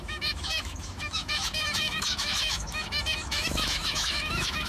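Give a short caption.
Zebra finches calling, a steady stream of many short, overlapping chirps and beeps from several birds at once.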